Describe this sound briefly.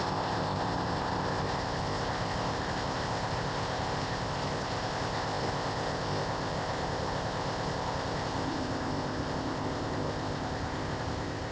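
Powered parachute's pusher engine and propeller running steadily in flight.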